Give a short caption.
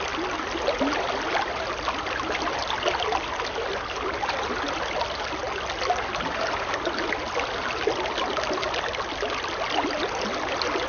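Small brook flowing over rocks: a steady babble and splash of running water.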